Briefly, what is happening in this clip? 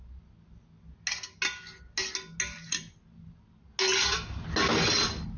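Wooden chopsticks clicking and scraping against a stainless steel bowl as beaten egg is scraped out of it.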